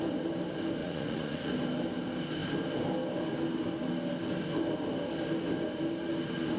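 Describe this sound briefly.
The River Don Engine, a 1905 Davy Brothers three-cylinder single-expansion reversing steam engine built for rolling armour plate, running under steam. Its sound is loud and steady, with a few steady low tones.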